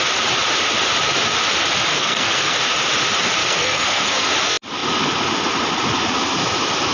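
Steady rushing of a shallow river flowing over stones. It cuts out abruptly for a moment about two-thirds of the way through, then goes on as a small waterfall splashing down over rocks.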